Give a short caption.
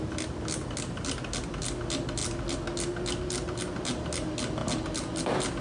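Light clicks and taps of tools being handled on a soldering bench.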